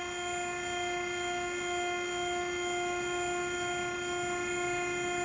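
Pallet inverter's power unit running with a steady pitched whine as the machine tilts its platen frame.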